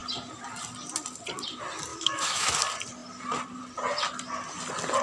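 Eating by hand: fingers working steamed rice and fried fish, and chewing. Short animal cries come in over it.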